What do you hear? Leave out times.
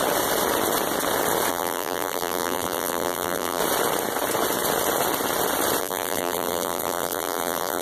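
Heavy rain falling on garden plants, soil, pooled water and concrete, a steady dense hiss of drops that does not let up.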